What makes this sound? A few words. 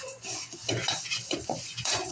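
spoon in pan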